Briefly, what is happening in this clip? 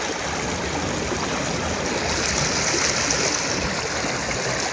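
Shallow stream running over stones.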